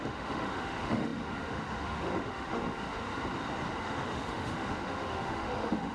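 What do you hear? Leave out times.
Electric commuter train running at speed, heard from inside the carriage: a steady rumble of wheels on rail, with sharp clacks now and then as the wheels pass over rail joints.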